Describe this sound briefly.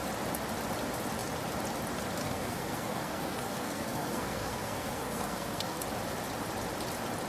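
Heavy rain pouring onto hard wet ground: a steady hiss with close splashing drops.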